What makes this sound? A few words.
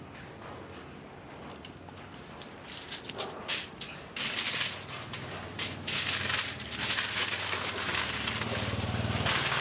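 aluminium foil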